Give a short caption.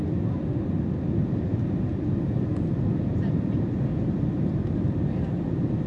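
Jet airliner cabin noise by the wing: engines and rushing air running steadily as a deep, even rumble during the climb.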